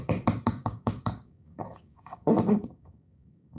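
Quick clip-clop of hoofbeats, about five knocks a second, breaking into a few scattered knocks and one louder, longer knock about two and a half seconds in.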